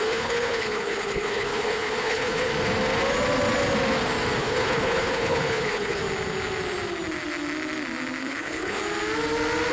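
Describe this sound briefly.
ZMR250 FPV racing quadcopter's brushless motors and 5x4 HQProp propellers whining, the pitch rising and falling again and again with the throttle, heard from the onboard camera.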